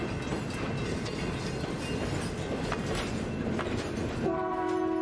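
Riveted steel passenger coaches rolling slowly past, their wheels rumbling and clicking over the rail joints. About four seconds in, a train whistle starts sounding a steady chord of several notes.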